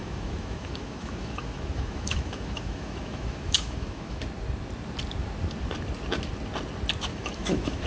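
Close-miked chewing of crispy fried fish, with scattered sharp clicks and crackles of the crust and mouth over a low steady room hum.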